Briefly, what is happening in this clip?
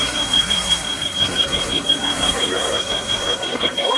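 Truck reversing alarm beeping rapidly and evenly at one high pitch as a Lanka Ashok Leyland truck backs up, over its engine running.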